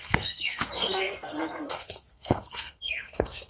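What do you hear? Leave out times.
Small birds chirping and twittering in quick, short calls, many overlapping, with a few sharp clicks among them.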